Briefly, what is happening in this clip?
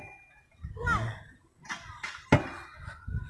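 Outdoor leg-swing exercise machine in use.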